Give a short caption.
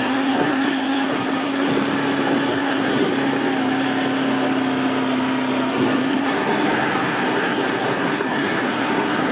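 2004 Polaris Sportsman 600 ATV's twin-cylinder engine running steadily under load while pushing a snow plow.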